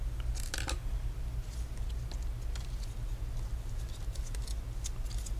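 Small clicks and scrapes of gloved hands handling a laptop's plastic cooling fan and the tape strip over it as the fan is worked loose and lifted out. There is a cluster of clicks about half a second in and a few lighter ticks near the end, over a steady low hum.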